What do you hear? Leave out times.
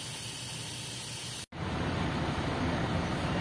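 Water hissing as it sprays steadily from a leaking hose coupling on a fire hydrant.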